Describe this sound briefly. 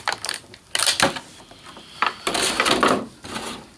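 Clear plastic blister packaging clicking and crackling as a thin plastic toy lightsaber blade is taken out of it. There are several sharp clicks.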